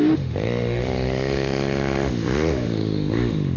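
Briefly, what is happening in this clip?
YCF Bigy pit bike's four-stroke single-cylinder engine, ridden hard through dirt-track corners: the revs rise and fall repeatedly as the throttle is worked, heard from on the bike.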